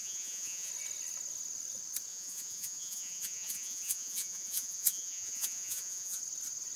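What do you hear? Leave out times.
Machete chopping giant taro: a few sharp single knocks, spread apart.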